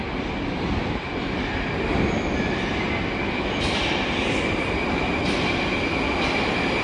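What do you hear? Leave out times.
Moscow Metro train running along the rails through a station: a steady heavy rumble of wheels on track.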